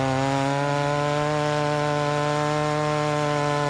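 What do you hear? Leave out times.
Homelite 650 two-stroke chainsaw with a 50-inch bar running at high throttle while cutting through a large white oak trunk.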